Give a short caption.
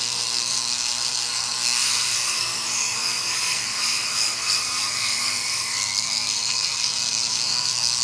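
Rotary tool spinning a diamond grit sanding disc, wet-grinding the glass enamel off the edge of a cloisonné pendant: a steady grinding whine and hiss whose pitch drifts slightly as the speed changes.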